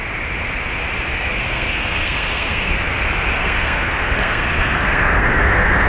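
A steady rushing noise that swells gradually louder.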